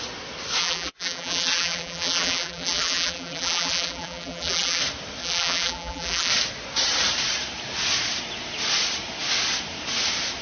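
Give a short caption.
Straw broom sweeping a dirt floor strewn with litter.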